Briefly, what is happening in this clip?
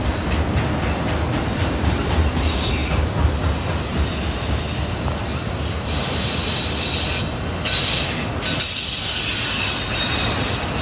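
A freight train of autorack cars rolling past on a curve, with a steady rumble of wheels on rail.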